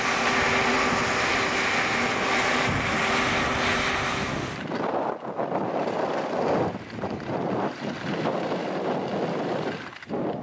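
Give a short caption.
Wind buffeting the microphone and skis scraping over packed snow during a fast descent of a steep groomed piste.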